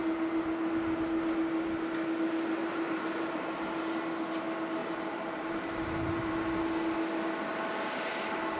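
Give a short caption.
Jet airliner engines running at taxi idle: a steady whine with higher overtones, over an irregular low rumble.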